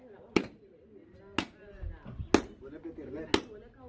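Sharp, evenly spaced knocks, one about every second, four in all, with people's voices talking between them.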